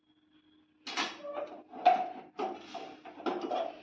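A steel spoon scraping and stirring in a steel kadhai of Maggi noodles, in a run of separate scrapes starting about a second in, over a faint steady hum.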